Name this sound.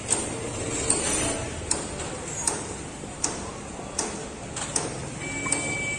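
street ambience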